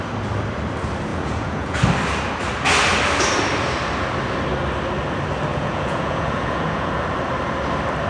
Poznan, Piatkowo district, parking lot of Makro wholesale outlet - parking lot
walking around cars the parking lot. shoppers moving around with shopping trolleys, unloading goods, cars arriving and leaving, phone conversations.
Poznan, Poland, 13 March